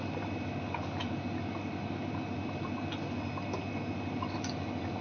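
Wooden spatula stirring a thin prawn curry in a metal pot: faint liquid sloshing with a few light clicks of the spatula against the pot, over a steady low hiss.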